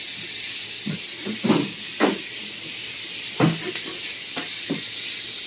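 A steady hiss of grease heating in a pan on the stove, with several short, light knocks and clinks of kitchen utensils and dishes scattered through it.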